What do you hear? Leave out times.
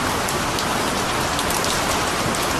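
Steady rain falling, an even wash of sound with scattered sharper ticks of single drops.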